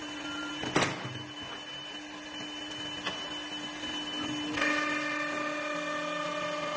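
CA 1530 CNC wood lathe running with a steady motor hum as its tool carriage traverses the bed. A sharp clack about a second in is the loudest sound, a fainter click follows about 3 s in, and at about 5 s a higher whine joins and stays.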